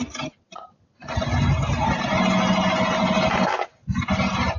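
Sewing machine stitching in two runs: a steady run of about two and a half seconds starting just over a second in, then a brief second burst near the end. A few light clicks come before the first run.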